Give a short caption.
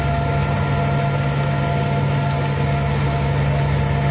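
Volute screw press sludge-dewatering machine running, with a steady hum from its motor-driven screws and several steady whining tones over a mechanical noise.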